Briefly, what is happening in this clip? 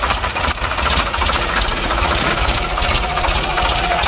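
Sonalika DI-35 RX Sikander tractor's diesel engine running.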